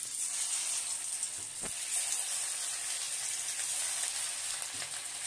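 Rice-and-potato pakora batter deep-frying in hot oil in a kadhai: a steady sizzle, with a single sharp knock about one and a half seconds in.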